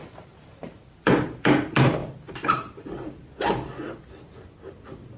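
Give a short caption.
A spindle motor being seated in an aluminium clamp-style spindle mount by hand.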